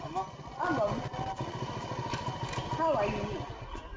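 Small motorcycle engine running slowly as the bike pulls up, its low, even putter fading near the end. A voice calls out briefly twice, about a second in and again, louder, about three seconds in.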